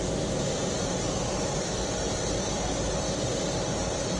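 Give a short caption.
Steady jet engine and airflow noise heard inside the cockpit of a jet trainer in cruising flight, with a steady whine running through it.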